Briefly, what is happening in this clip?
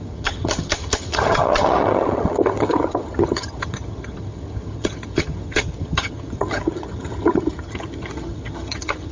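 Loading an original flintlock military rifle.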